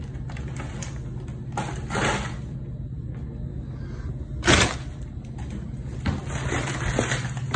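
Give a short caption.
Paper microwave popcorn bag crinkling and rustling as a mini Australian Shepherd chews and noses at it, with many small clicks between short bursts of crackling.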